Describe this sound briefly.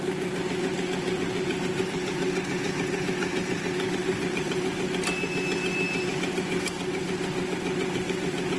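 Model 031 single straw packing machine running at speed, wrapping drinking straws in paper: a steady mechanical hum.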